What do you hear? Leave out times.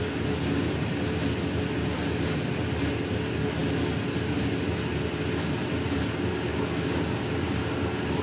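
Triple roll mill running steadily, its rollers turning as they grind thick red paste, giving a continuous mechanical hum that does not change.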